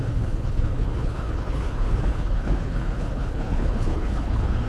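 Busy city road traffic: a steady low rumble of vehicles going by.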